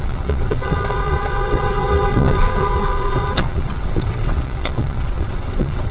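A car horn holds one steady two-note blast for about three seconds, starting about half a second in, over constant road and rain noise. There is a low thump partway through the blast.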